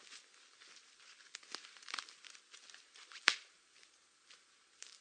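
Footsteps crunching over dry pine needles and twigs on the forest floor, with scattered crackles and one sharp twig snap a little after three seconds in.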